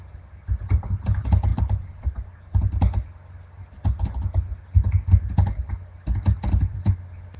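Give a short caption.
Typing on a computer keyboard: runs of keystrokes in short bursts, with brief pauses between them.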